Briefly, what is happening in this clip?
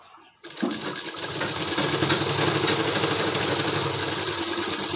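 Soft fabric-handling clicks.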